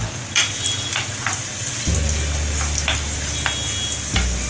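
Chopped onions sizzling in hot oil in a non-stick pan, stirred with a wooden spoon that knocks and scrapes against the pan several times.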